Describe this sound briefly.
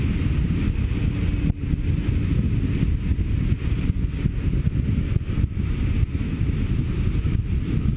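Wind noise from air rushing over a paraglider's body-worn camera microphone in flight: a steady, loud, low rumble.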